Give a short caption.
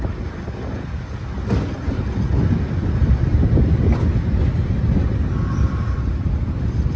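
Diesel locomotive running light at low speed: a steady low rumble of the engine and running gear.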